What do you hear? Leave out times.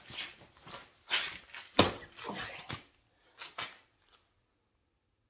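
Handling noises as an egg is set on a homemade flashlight egg candler: clothing rustle and fumbling.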